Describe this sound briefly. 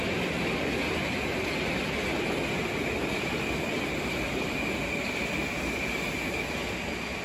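81-775/776/777 'Moskva-2020' metro train pulling into a station and slowing down.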